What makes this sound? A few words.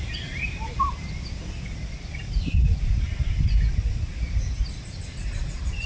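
birds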